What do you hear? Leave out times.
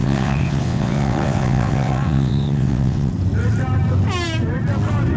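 Several stock-car engines running loudly around a dirt track, a continuous low drone with rising and falling revs, over voices from the crowd close by.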